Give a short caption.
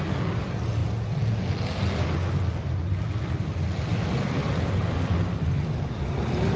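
Engines of several full-size demolition derby cars running and revving hard together, pitch repeatedly rising and falling, with occasional metal crunches as the cars ram each other.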